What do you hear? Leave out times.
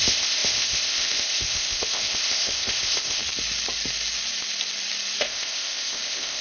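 Chopped red onion frying in hot oil in a nonstick pan.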